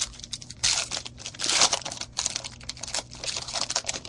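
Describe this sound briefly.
Foil wrapper of a 2010 Topps Platinum football card pack being torn open and crinkled by hand.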